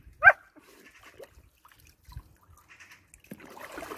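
German shepherds playing in a plastic paddling pool: water splashing and sloshing as a dog moves in it, most of all about three and a half seconds in. One short, sharp dog yelp comes about half a second in.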